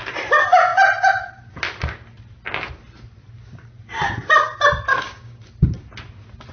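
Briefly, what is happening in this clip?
A Border Collie/Australian Shepherd puppy at play on a hardwood floor: many sharp clicks and knocks on the wood. About four short bursts of high-pitched voice break in, each in quick repeated pieces.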